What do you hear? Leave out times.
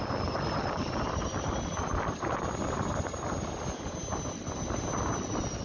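Steady wind and engine noise on the deck of a fishing boat at sea.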